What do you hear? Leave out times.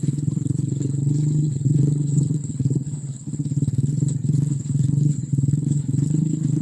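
A small engine running steadily, a low, rapid, even chugging with slight rises and dips in level.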